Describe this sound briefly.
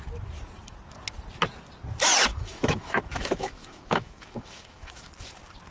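Wooden fence boards being handled on a wooden tabletop: scattered knocks and clacks of wood on wood.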